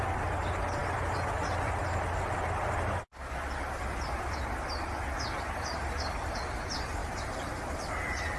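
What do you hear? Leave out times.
Birds chirping and calling over a loud, steady rumble with a low hum.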